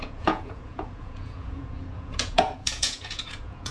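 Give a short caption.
Scattered metallic clinks and knocks from handling a hand-operated pipe pressure-test pump and its metal valves.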